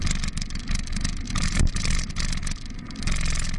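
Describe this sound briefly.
Steady rumble and wind noise of a bicycle ride, heard through a camera moving along a brick-paved cycle path, with car traffic on the road alongside.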